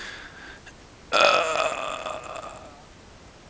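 A young man's voice: a faint breath, then a drawn-out hesitant "uh" about one and a half seconds in that fades out over about a second.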